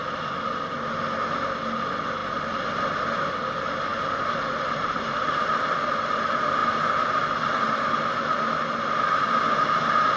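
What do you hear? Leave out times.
Honda GL1100 Gold Wing's flat-four engine running steadily at road speed, mixed with steady wind and road noise picked up by a handlebar-mounted camera.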